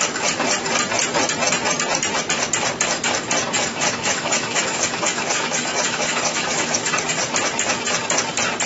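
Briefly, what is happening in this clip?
Mechanical clock ticking steadily and faintly, in an even, quick rhythm.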